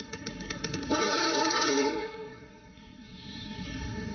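A horn sounds for about a second, about a second in, over a rapid ticking that stops with it. Near the end a low rumble builds as a train comes through the level crossing.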